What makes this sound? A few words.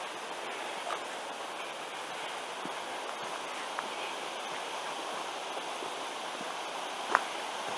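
stream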